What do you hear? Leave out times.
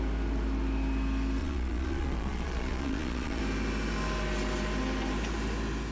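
Compact tracked excavator's diesel engine running as it digs and dumps soil.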